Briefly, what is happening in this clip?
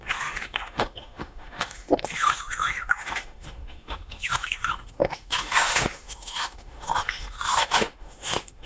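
Close-miked biting and chewing of frosty, pastel-coloured, waffle-shaped ice pieces.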